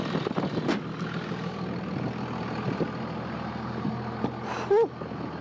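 Cummins 5.9-litre inline-six turbodiesel in a 2001 truck idling steadily. There is a sharp click about half a second in and a brief voice-like sound about four and a half seconds in.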